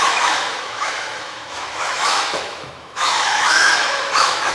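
UDI RC Panther 1/16-scale brushless RC car running in repeated bursts of throttle, its motor and drivetrain whining up and fading away, with the stock tyres sliding on the smooth floor. It goes briefly quieter just before the middle, then comes in suddenly loud again.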